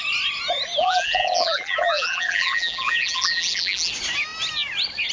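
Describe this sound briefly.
A dense chorus of many songbirds singing at once: overlapping rapid whistles, trills and chirps.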